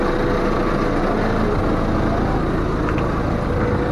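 A motor vehicle's engine idling steadily, slowly growing fainter.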